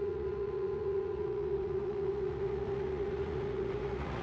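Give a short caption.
Onboard sound of a liter-class sportbike engine running at high revs on a race track, its pitch rising and falling slowly with the throttle, over a rush of wind noise.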